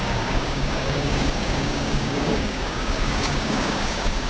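Surf and wind rushing steadily, over the low drone of a Freeman center-console's quad Mercury Racing 450 hp outboard engines running at speed.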